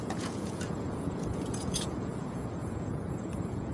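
Steady low rush of sea surf and wind, with a few light crinkles and clicks from a plastic bag and an egg being handled.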